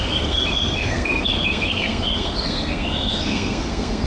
Soundscapes > Nature
032 BAMBOO AMBIENT BIRDS BAMBO'SQUEAKS BIRDS MOSQUITOE
ambient, bamboo, birds, mosquitoe